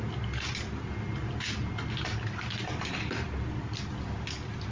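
Roast duck being torn apart by hand over crinkly aluminium foil: scattered light clicks and crackles, with one louder snap a little past three seconds in.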